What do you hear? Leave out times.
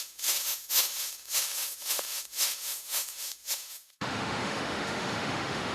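Steady city street noise with traffic, an even wash without words.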